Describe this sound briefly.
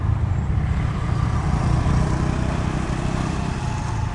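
ALCo diesel locomotive engine running under load as it hauls a freight train past, a steady deep throbbing drone.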